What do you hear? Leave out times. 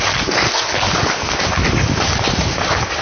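Footsteps of several men moving over rough ground.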